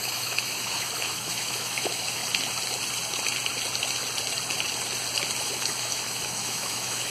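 Running water trickling steadily, from a small waterfall feeding a garden pond.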